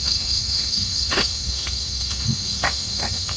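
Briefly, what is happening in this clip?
Insects, crickets or cicadas, chirping and trilling in a high, evenly pulsing chorus.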